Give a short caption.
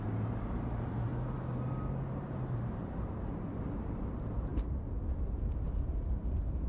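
Cat stroller being pushed along a city sidewalk, heard from inside the stroller: a continuous low rumble from the wheels rolling over pavement, with street traffic around and a few sharp knocks.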